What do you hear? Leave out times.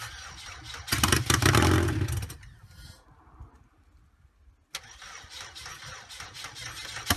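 Pontiac Sunfire demolition derby car's four-cylinder engine on a cold start: the starter cranks and the engine fires briefly and dies.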